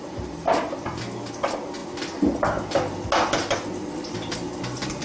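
An egg being cracked into a small ceramic bowl: several short, sharp taps and clinks of shell against the bowl.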